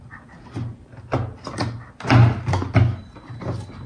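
Cardboard cupcake stand being pressed together, its tiers pushed down onto the slotted cardboard frame: a run of short cardboard knocks and scrapes, the loudest about two seconds in.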